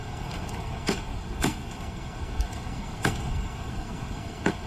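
Dry sticks of thorny brushwood being snapped by hand into short pieces for firewood: four sharp cracks at uneven intervals.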